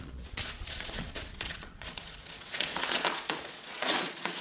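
Hands working parts out of a white polystyrene foam packing insert: irregular crunching, scraping and squeaking of the foam, busier in the second half.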